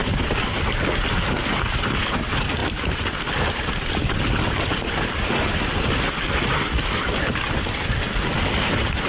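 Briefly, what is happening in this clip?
Steady rushing noise of a fast downhill ride: wheels rolling over a rough, snowy track, with wind on the microphone.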